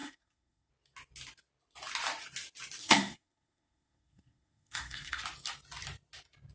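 Plastic detergent pouch crinkling in short bursts as it is handled and cut open, with one sharp snip or click about halfway through.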